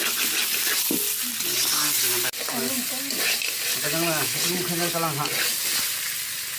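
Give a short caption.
Meat frying and sizzling in oil in a metal kadai over a wood fire, with a metal spatula stirring and scraping against the pan.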